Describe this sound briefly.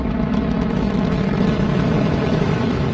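Antares rocket's first-stage engines at full thrust, heard from a distance as a steady, deep rumble as the rocket climbs.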